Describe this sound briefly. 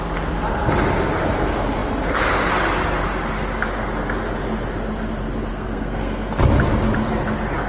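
Table tennis ball clicking off bats and table during rallies, in scattered sharp ticks.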